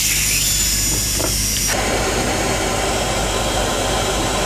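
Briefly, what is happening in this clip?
Steady rasping and scraping of a hand tool worked against metal, as in filing or sawing a small cast gold jewellery piece.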